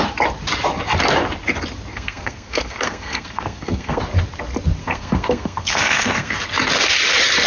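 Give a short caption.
A man chewing a mouthful of burger with onion rings, quiet and close: soft irregular crunches and wet clicks.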